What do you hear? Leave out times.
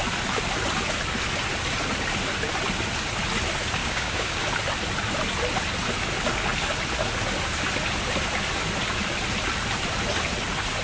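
Steady rush and trickle of running water, even throughout with no separate splashes standing out.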